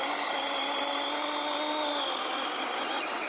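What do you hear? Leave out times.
DeWalt battery-powered chainsaw ripping lengthwise through a wooden beam: a steady electric motor whine over the rasp of the chain in the wood, the pitch wavering as the saw loads up in the cut.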